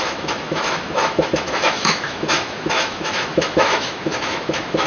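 Felt-tip marker writing on a sheet of paper: a faint run of short, quick strokes as capital letters are drawn.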